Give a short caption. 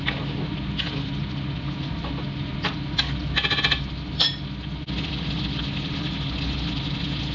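Creamy paprika chicken sauce simmering and bubbling in a nonstick pan, stirred with a wooden spatula, with scattered taps and scrapes against the pan and a steady low hum underneath.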